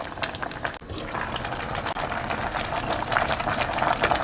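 Spicy pork backbone stew boiling in a stainless steel pot, a dense bubbling crackle that grows louder after about a second.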